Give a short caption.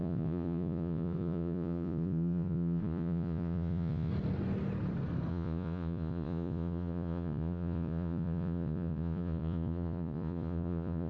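Motorcycle engine running steadily as it is ridden, over a steady rushing noise.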